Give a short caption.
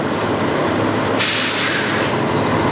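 Diesel engine of a Peterbilt 379 semi tractor running as the truck drives slowly across a lot, its low steady note shifting a couple of times.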